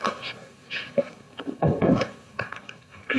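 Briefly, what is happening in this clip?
Scissors cutting packing tape on a cardboard box.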